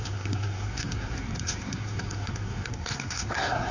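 A trim panel remover prying a crankshaft position sensor out of the engine block, working it free of the O-ring that holds it in its bore. A few short, sharp metal clicks come in the second half, over a steady low hum.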